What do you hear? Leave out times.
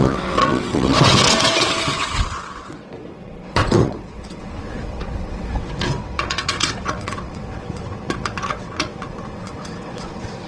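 Corded electric drill cutting through the tumbler's metal frame plate with a step drill bit, widening the bearing holes.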